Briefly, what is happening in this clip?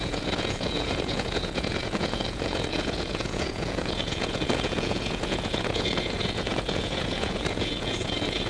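2008 Harley-Davidson Ultra Classic's Twin Cam 96 V-twin running steadily at highway cruising speed, heard from the rider's seat, mixed with a constant hiss of wind and road noise.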